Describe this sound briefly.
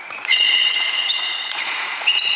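Table tennis ball clicking sharply off bats and table in a rally, each hit ringing in the hall.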